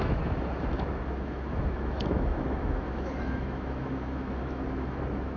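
A vehicle driving, with a steady rumble of engine and road noise and a low hum. It sets in loudly just before and holds steady, with one brief tick about two seconds in.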